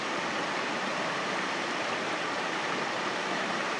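Creek water rushing steadily over granite slabs and small cascades.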